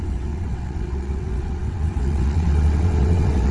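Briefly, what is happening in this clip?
Swapped Gen V 5.3-litre LS V8 in a Jeep Wrangler idling and being revved.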